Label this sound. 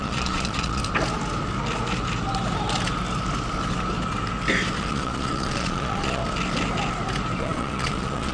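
camera shutter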